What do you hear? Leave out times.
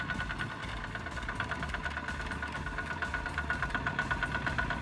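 Single-cylinder diesel engines of two-wheel walking tractors chugging with a rapid, even knock as they pull loaded rice trailers, growing louder as one comes close.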